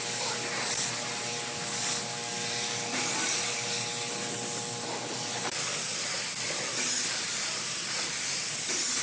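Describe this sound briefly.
Compressed-air spray gun hissing as it sprays finish onto wood.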